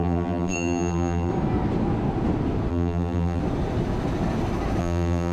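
Electric commuter train (KRL Commuter Line EMU) rolling along the platform, a steady low rumble. About a second in, a short high metallic ring sounds and fades.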